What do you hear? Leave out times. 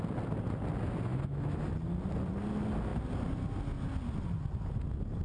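Car engine under heavy wind buffeting on an outside-mounted camera's microphone.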